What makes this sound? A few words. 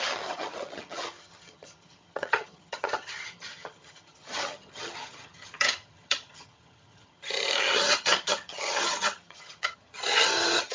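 power drill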